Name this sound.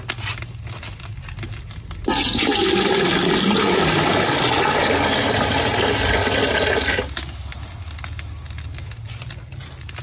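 water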